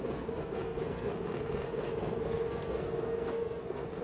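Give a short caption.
Kiha 10 diesel railbus of the Nanbu Jūkan Railway running along the line at steady speed, its engine and drive giving a constant hum over the running noise, with a few faint clicks from the rail joints.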